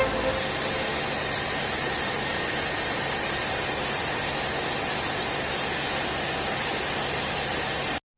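Steady, even noise of a helicopter's engine and rotor heard from inside the cabin in flight, cutting off abruptly near the end.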